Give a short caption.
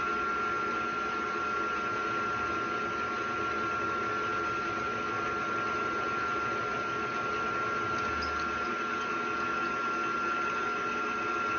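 Milling machine spindle running at constant speed, a steady high motor whine over lower hum, turning a center drill that chamfers a 60-degree countersink into a hole in billet aluminum. A few faint clicks.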